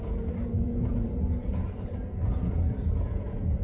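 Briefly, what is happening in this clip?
Passenger train running along the line: a steady rumble of wheels on rail, a motor whine that slowly rises in pitch, and scattered knocks.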